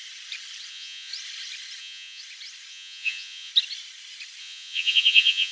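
Kentish plover calling: two short, sharp notes about a second apart, then a quick rattling trill of about eight notes near the end, over a faint hiss.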